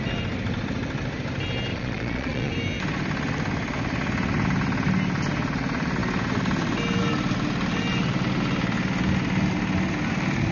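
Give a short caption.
Tractor engines running as the tractors drive past one by one.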